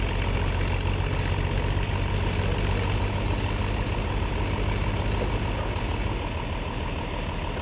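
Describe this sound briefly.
A Toyota forklift's engine running at low revs under load, a little louder in spells, as its forks push a heavy log into place.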